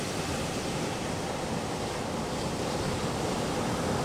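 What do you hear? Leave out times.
Ocean surf breaking and washing up a sandy beach.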